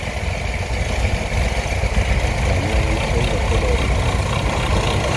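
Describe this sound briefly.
Belarus MTZ-50 tractor's four-cylinder diesel engine running steadily under load as it pulls a loaded cassava trailer, slowly getting louder as it comes closer.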